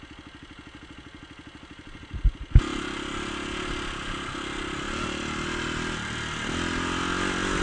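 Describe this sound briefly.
Dirt bike engine idling with a fast, even pulse.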